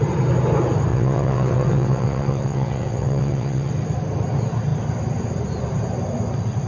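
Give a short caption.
Outdoor swamp ambience.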